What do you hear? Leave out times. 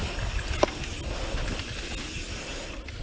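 Wind buffeting the camera microphone over the rumble of mountain-bike tyres on a dirt trail at speed.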